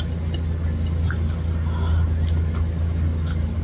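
Close mouth sounds of someone chewing buttered corn on the cob: scattered faint, wet clicks and smacks over a steady low hum.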